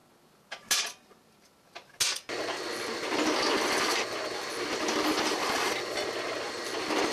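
Three sharp clicks about a second and a half apart, then, from about two and a half seconds in, a drill press running steadily as a step drill cuts holes in a thin aluminum bracket.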